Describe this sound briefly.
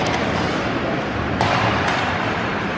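Ice hockey game heard from the stands: a steady hum of the arena during play.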